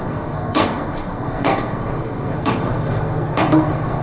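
Plastic comb tapping lightly on a tabletop: five faint clicks roughly a second apart, the first the loudest and the last two close together.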